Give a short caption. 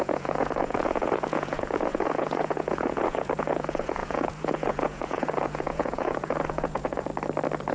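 Fireworks crackling: a dense, unbroken stream of rapid small pops and crackles, over a steady low electrical hum.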